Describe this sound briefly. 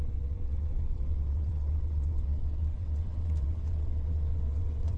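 A car driving: a steady low rumble of engine and road noise, with a few faint ticks.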